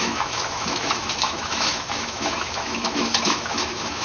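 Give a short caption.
A litter of puppies lapping and eating together from a shared feeder: a busy, continuous wet lapping and slurping with many small clicks.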